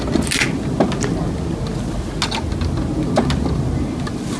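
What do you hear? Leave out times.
Scattered sharp clicks and ticks at irregular intervals.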